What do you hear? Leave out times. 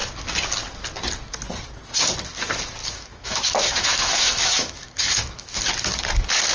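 Plastic shrink wrap crinkling and tearing as it is stripped from a sealed box of trading cards, with the cardboard box and foil packs rustling in irregular bursts.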